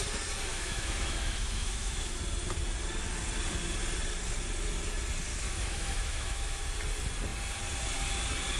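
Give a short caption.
iRobot Roomba robot vacuum running on a tile floor: a steady mechanical hum of its vacuum motor and brushes.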